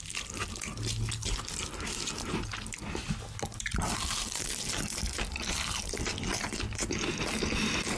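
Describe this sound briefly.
Close-miked chewing of a mouthful of yeolmu bibimbap (rice mixed with young radish kimchi, bean sprouts and cabbage), with many small wet crunches and mouth clicks.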